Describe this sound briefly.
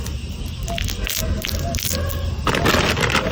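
Beeswax honeycomb crushed and squeezed in a bare hand, the wax cells breaking as honey is pressed out.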